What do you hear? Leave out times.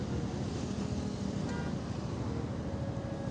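Road traffic heard from a motorcycle: a steady rumble of engines and tyres.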